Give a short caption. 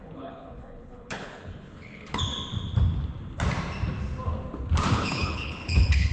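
A doubles badminton rally in a large hall: repeated sharp hits of rackets on the shuttlecock, with players' feet thudding and shoes squeaking on the wooden court floor.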